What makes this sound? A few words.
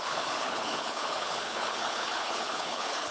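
airsoft gun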